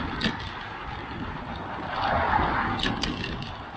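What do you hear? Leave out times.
Bicycle rolling along a concrete sidewalk, with low wind rumble on the microphone and sharp clicks and rattles as it rides over the pavement.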